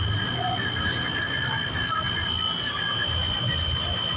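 Steady background insect chirring: one continuous high tone with a fainter hiss above it, unchanging throughout.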